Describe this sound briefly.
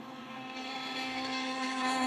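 Radio-controlled racing boats running flat out in a race, their engines giving a steady high-pitched drone.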